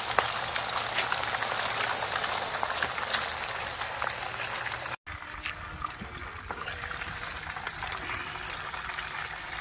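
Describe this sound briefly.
Scup frying in hot oil in a pot on a portable gas stove: a steady sizzle full of fine crackles. After a cut it goes on quieter with a glass lid over the pot.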